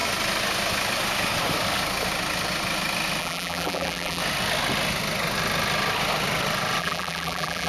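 Toyota Hilux Surf turbo's engine running at low revs as it crawls slowly over boulders, with a few sharp knocks, the loudest about two-thirds of the way through.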